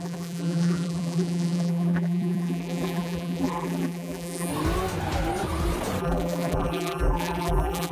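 A drifting car's engine revving in rising pulls while the tyres squeal and skid, heard from inside the car.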